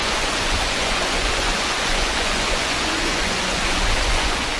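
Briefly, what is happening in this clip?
Steady rush of fountain water splashing into a pond, with a low rumble underneath.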